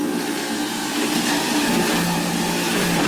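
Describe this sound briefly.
Electric centrifugal juicer's motor running with a steady hum while produce is pushed down the feed chute and shredded.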